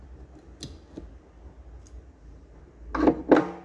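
A few light clicks, then two sharp knocks with a brief metallic ring near the end: a small diecast toy car and tools being handled and set down on a cutting mat.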